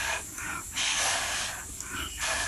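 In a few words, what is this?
blowing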